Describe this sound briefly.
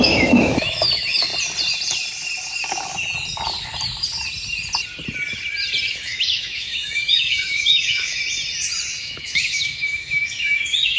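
Songbirds chirping and singing.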